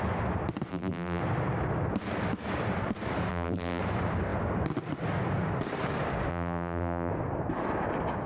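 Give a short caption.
A daytime aerial fireworks display.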